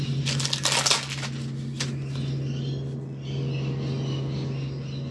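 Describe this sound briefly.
Paintbrush working epoxy resin in a plastic tray: scattered scrapes and light knocks of the brush against the tray.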